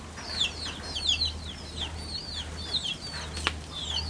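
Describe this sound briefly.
A brood of half-grown chicken chicks peeping faintly and constantly in short, high, falling notes.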